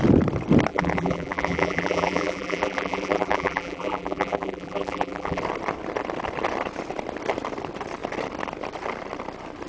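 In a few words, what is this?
ice skates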